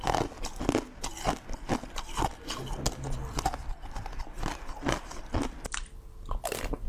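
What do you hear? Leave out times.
Close-miked crunching and chewing of ice.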